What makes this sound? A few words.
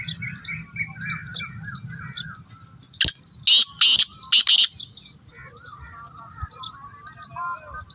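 black francolin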